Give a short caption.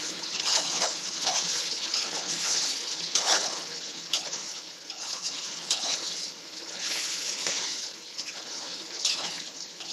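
Chicken and tomato masala sizzling in a large metal pot, with a steady hiss.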